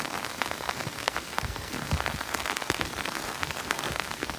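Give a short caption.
Steady rain falling, an even hiss with many separate drops heard striking throughout.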